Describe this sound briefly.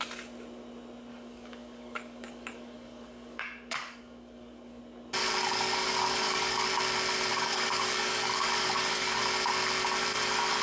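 A few light clicks and taps of a spoon scooping ground coffee into a reusable single-serve pod.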